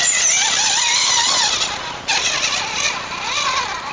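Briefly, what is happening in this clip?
Electric motor and gears of a Traxxas mini Summit RC crawler whining as it climbs a dirt slope, rising and falling with the throttle.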